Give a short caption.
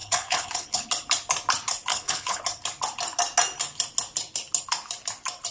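Fork beating eggs in a glass bowl.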